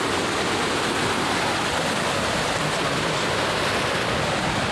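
Steady rush of fast-flowing water, an even noise that does not change.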